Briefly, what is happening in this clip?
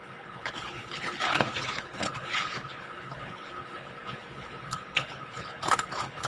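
Serrated bread knife sawing back and forth through the crust of an oat and flaxseed sourdough loaf: a run of scratchy rasping strokes, in two spells.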